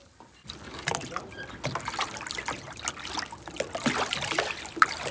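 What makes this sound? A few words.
waves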